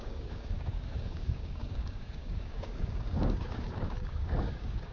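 Wind buffeting the microphone of a camera on a Specialized Epic Comp mountain bike ridden fast, with the rumble of its tyres on a dirt track.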